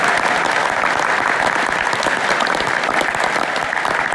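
Large auditorium audience applauding: dense, steady clapping from many hands.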